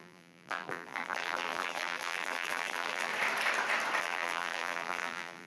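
Audience applauding, rising quickly about a second in and dying away after about five seconds. A single sharp click near the end.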